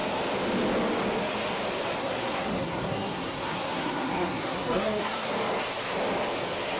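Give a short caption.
Steam jenny's high-pressure wand spraying water against a bus chassis and front axle: a loud, steady hiss of spray on metal over a steady low hum.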